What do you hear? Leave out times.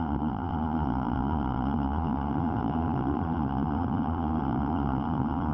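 Gauge 0 model locomotive running at a steady speed along the track, heard from on board: an even, unbroken running hum with no change in pitch or speed.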